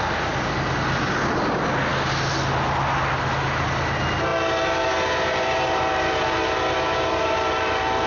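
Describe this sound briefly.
Air horn of a Kansas City Southern GE ES44AC diesel locomotive leading an intermodal freight train, sounding for a grade crossing: a long blast, a brief one and another long one, over the steady drone of the diesel engines.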